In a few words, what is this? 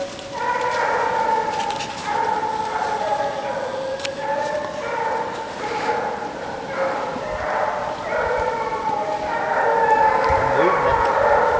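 hound pack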